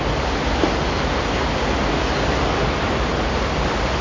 天福村, Hsiao Liouciou Island - On the coast
On the coast, Sound of the waves
Zoom H2n MS +XY
Pingtung County, Taiwan